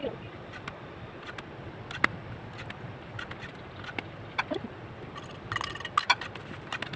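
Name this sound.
ambience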